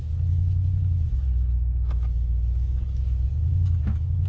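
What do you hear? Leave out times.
Mercedes-AMG G63's 4.0-litre twin-turbo V8 running at low revs with a deep rumble, its pitch rising and falling as it is driven, with a few sharp clicks.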